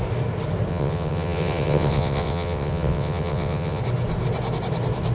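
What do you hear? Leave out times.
Colored pencil scratching back and forth on coloring-book paper as an area is shaded in red, over a low steady hum.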